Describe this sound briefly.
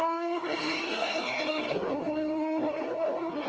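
Mazda Furai race car's three-rotor rotary engine at full throttle.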